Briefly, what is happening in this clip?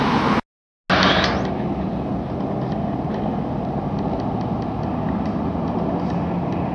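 Road traffic noise from a city avenue.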